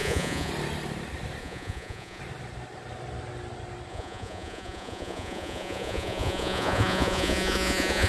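Road traffic passing close by on the street: one vehicle's engine noise fades away in the first few seconds, then another approaches and grows louder from about six seconds in.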